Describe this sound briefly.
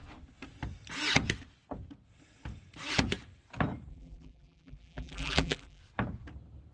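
Ryobi 18V One+ AirStrike cordless 18-gauge brad nailer driving brads into a wooden strip, one sharp shot per trigger pull in sequential mode.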